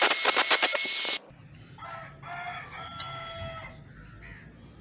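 Angle grinder disc grinding against a steel screwdriver shaft clamped in a vise, a loud dense rasp that cuts off abruptly about one and a half seconds in. After it a rooster crows once, fainter, in the background.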